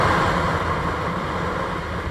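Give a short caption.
Motorcycle engine running under way, mixed with wind rushing past the camera.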